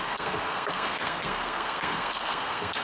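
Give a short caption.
Adjustable wrench clicking against a nut and the cast iron press base as it is fitted and turned.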